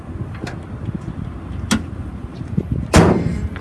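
The hood of a 2012 Toyota Sienna minivan slammed shut once about three seconds in: a single loud bang with a short ring after it. A smaller sharp click comes about a second before it.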